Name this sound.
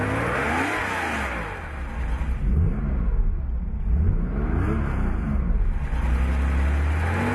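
car engine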